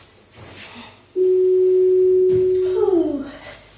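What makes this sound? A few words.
tone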